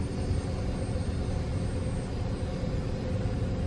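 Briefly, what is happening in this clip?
In-tank electric fuel pump of a 1990 Saab 900S running as it is primed to pressurise the fuel lines.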